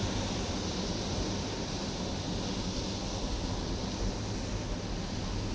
Soundscapes > Nature
Sounds of the ocean taken from inside of a small cave, loud waves rushing and also slowing down at times.